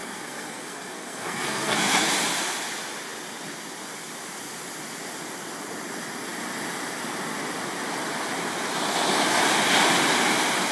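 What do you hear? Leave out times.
Ocean surf breaking against shoreline rocks and washing back: a steady wash that swells into four louder surges.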